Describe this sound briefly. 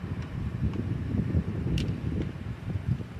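Stihl MS 192 TC top-handle chainsaw pulled over on its recoil starter, the engine turning over without firing because it has no ignition coil.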